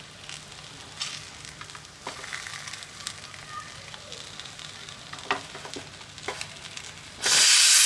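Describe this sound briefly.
Potato tikkis shallow-frying in a little oil on a non-stick tawa: faint scattered crackles and pops for most of the time.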